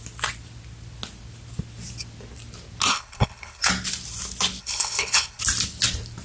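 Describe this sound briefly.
Hands kneading and squishing clear slime packed with foam beads: irregular crunchy crackles, clicks and sticky pops. It starts sparse.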